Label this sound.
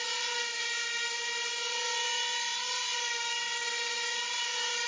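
drone rotors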